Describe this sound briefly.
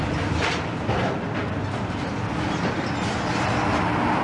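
Demolition excavator's diesel engine running steadily under load, with scattered clanks and crunches as its grab pulls at the roof steelwork and brick wall.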